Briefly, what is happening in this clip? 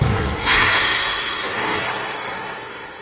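Squash ball and racket hits and thuds echoing off the squash court's walls.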